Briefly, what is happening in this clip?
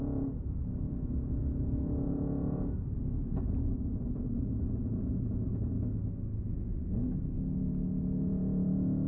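2004 Subaru WRX STi's turbocharged flat-four engine and exhaust, heard from inside the cabin while cruising. The engine note climbs with the revs and drops at several gear changes.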